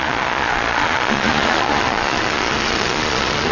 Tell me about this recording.
peculiar places exhibition, landscape architecture, urban, urban initiatives